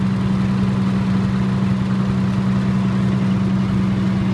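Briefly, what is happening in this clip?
30 kW military diesel generator set running steadily at constant speed, a loud, unchanging drone with no rise or fall, while it burns a blended natural gas and diesel fuel.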